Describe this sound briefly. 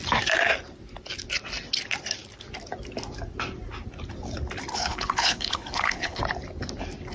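An animal chewing and crunching food.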